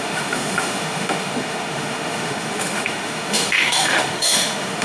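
Chopped garlic sizzling in oil in a nonstick frying pan while a wooden spatula stirs and scrapes it. A few louder scrapes and knocks of the spatula come just before the end.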